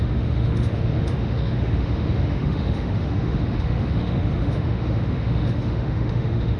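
Steady low ambient rumble of outdoor background noise, with faint, short, high chirps every second or so.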